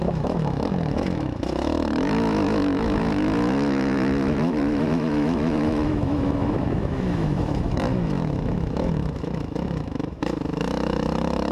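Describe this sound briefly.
Kawasaki KX450F's single-cylinder four-stroke engine revving hard while the bike is ridden along a dirt track, its pitch rising and falling over and over with the throttle.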